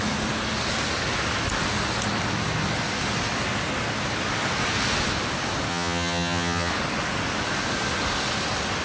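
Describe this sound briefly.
Steady outdoor background noise: an even, constant hiss.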